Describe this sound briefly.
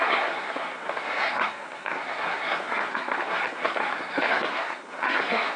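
Thin nylon rain cover rustling and crinkling as it is pulled and stretched by hand over a backpack: a steady run of small crackles.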